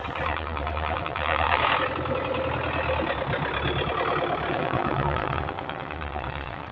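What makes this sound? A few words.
tractor engine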